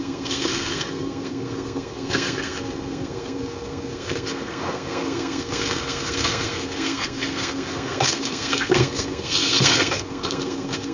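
Hands handling electrolytic capacitors and a caulk tube on a cardboard-covered bench: soft rustles and scrapes, then a few sharp knocks and a scrape about two-thirds of the way in, over a steady low hum.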